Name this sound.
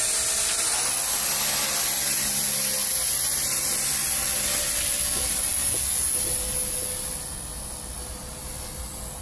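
RC helicopter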